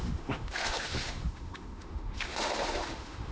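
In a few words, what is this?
water splashing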